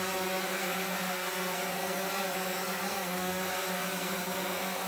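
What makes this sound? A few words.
drone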